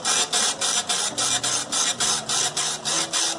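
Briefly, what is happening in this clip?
RP45 impact dot-matrix receipt printer running its self-test print.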